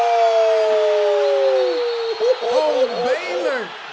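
A man's long drawn-out shout of astonishment, an 'ohhh' held for about two seconds and slowly falling in pitch, then shorter excited exclamations. Arena crowd noise from the game broadcast sits faintly underneath.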